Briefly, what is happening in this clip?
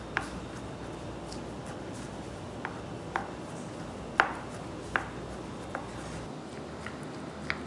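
Kitchen knife cutting a Korean zucchini on a bamboo cutting board.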